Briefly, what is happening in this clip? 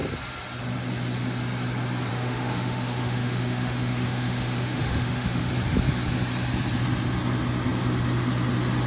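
John Deere garden tractor's engine running steadily while it drives a front-mounted rotary broom sweeping dead thatch out of a lawn.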